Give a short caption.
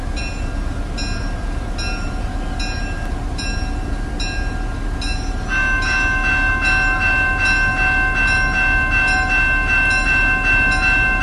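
Railroad sounds: a low train rumble with a bell ringing at a steady beat.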